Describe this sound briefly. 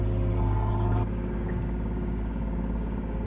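John Deere 35G mini excavator working, its diesel engine running steadily with whining tones that come and go as it digs.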